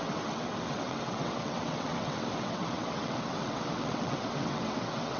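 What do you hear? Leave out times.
Steady rush of falling water from the Upper Düden Waterfall, heard from behind its curtain of water.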